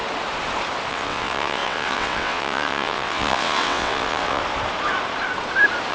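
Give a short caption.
Steady wash of ocean surf, an even rushing noise with no breaks.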